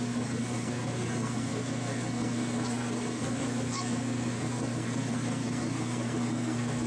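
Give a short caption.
Steady mechanical hum of a running motor, low and unchanging.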